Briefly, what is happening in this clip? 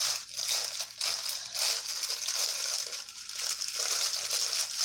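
Thin plastic bag crinkling and rustling in irregular bursts as it is handled and opened close to the microphone.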